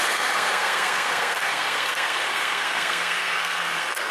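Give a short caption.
An ambulance van's engine pulls away and accelerates down the road.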